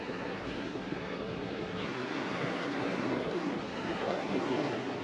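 Steady wash of ocean surf breaking along the beach, with some wind on the microphone; the noise swells slightly about three and a half seconds in.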